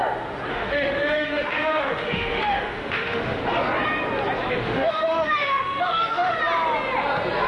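Spectators and coaches in a gym shouting and calling out during a wrestling bout, many short overlapping yells with general crowd chatter underneath.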